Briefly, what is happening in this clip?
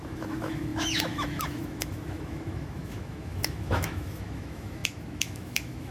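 Indian ringneck parakeets squawking now and then.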